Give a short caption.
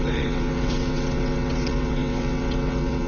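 Steady electrical mains hum with a stack of overtones.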